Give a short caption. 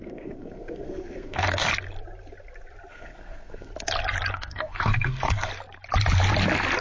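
Water splashing.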